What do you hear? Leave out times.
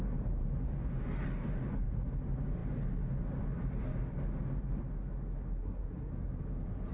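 Steady engine and road-tyre rumble of a car driving along a road.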